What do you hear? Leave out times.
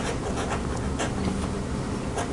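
Fountain pen nib scratching across sketchbook paper in a series of short strokes.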